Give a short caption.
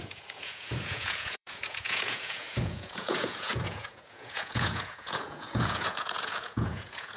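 Thin plastic sheeting crinkling and crackling unevenly as it shifts and is pressed, with soft low bumps mixed in.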